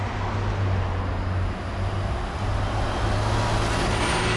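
City bus driving past close by, its engine and tyre noise growing louder as it nears, with a high whine that drops in pitch near the end as it goes by.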